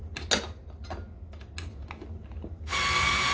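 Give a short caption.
BLACK+DECKER 4V MAX cordless screwdriver driving screws into a door frame in about five runs of steady motor whine.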